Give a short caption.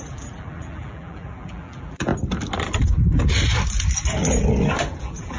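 Metal tags on a dog's collar jingling as the dog moves.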